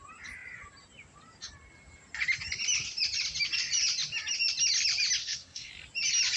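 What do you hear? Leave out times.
Small birds chirping and singing in bushes and reeds.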